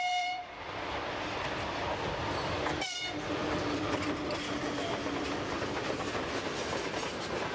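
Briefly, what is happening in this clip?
Freight trains passing: a steady rumble of wheels on rails with clickety-clack, and a locomotive horn sounding at times.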